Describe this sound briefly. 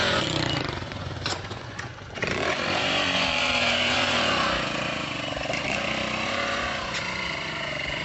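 Small street motorcycle's engine revving while the bike is held up on its rear wheel in a wheelie, the pitch rising and falling with the throttle.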